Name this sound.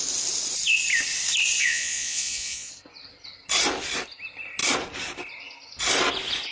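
trowel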